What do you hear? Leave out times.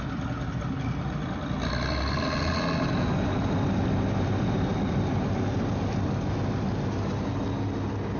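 Bizon combine harvester running steadily as it drives through the field.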